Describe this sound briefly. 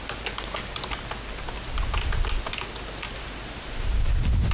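Typing on a computer keyboard: scattered, irregular keystroke clicks as a line of code is entered.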